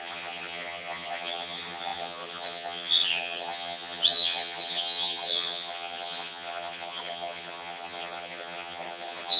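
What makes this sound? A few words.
birds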